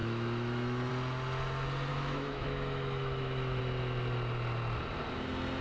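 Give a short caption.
MV Agusta Brutale 800's three-cylinder engine pulling hard while riding. Its pitch climbs and drops repeatedly, with several sudden steps down as it shifts gears and comes on and off the throttle, over a steady rush of wind and road noise.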